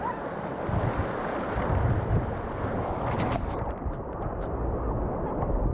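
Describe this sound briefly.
Whitewater of a river rapid rushing and churning right around an inner tube.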